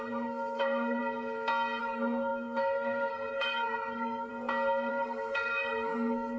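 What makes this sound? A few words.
church bells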